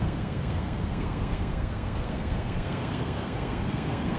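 Heavy surf breaking and washing in foam over a rocky reef shoreline: a steady, unbroken rush of water noise.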